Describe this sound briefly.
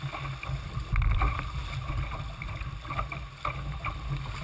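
Jackson Coosa kayak running from calm water into a whitewater rapid: rushing water and splashing against the hull, with a low rumble.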